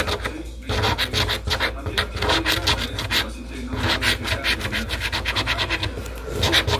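Scratch-off lottery ticket being scratched: rapid back-and-forth scraping strokes in several quick bursts with short pauses between them.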